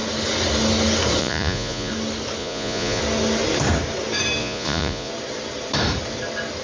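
Cylinder-honing machine working in a tractor engine's cylinder sleeve. It gives a steady motor hum that fades out about two seconds in, and four sharp knocks at irregular intervals.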